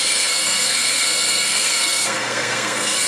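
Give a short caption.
Clausing metal lathe running under power feed, its turning tool cutting a brass bushing: a steady machine whine with many fixed tones over the hiss of the cut.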